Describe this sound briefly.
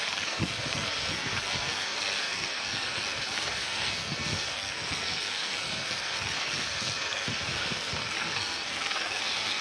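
Helicopter running on the ground with its rotor turning: a steady rush of engine and rotor noise with uneven low rumbles underneath.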